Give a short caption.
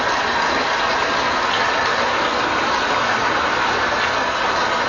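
Water running steadily, a continuous even rushing hiss with no breaks.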